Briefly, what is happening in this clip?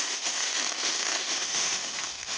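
Thin white tissue paper crinkling and rustling as hands unwrap and crumple it.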